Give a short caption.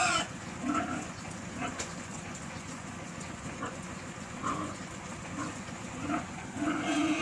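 Pigs crowded at a feed trough squealing loudly in three bouts.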